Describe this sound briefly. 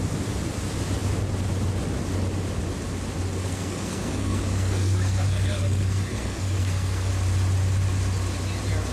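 Motorboat engine pulling a wakeboarder.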